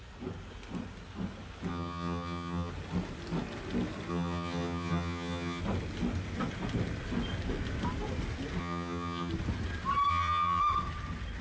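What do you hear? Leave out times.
Steam locomotive sounds.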